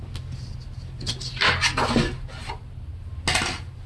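Several brief paper rustles and light knocks on a tabletop as paper is handled and small objects, a crayon and a metal earring, are set down; the loudest comes about one and a half seconds in, with one more near the end.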